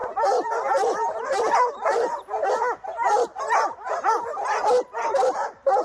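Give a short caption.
A pack of hunting hounds barking and baying without a break, many rapid overlapping barks and yips: hounds barking treed at a bear.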